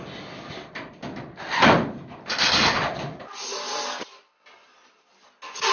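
Scraping and rubbing noises from work on the galvanized metal ceiling-framing channels. Several short bursts come, the loudest about two seconds in, then a gap of near silence before a last burst near the end.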